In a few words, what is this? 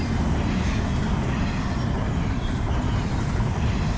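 train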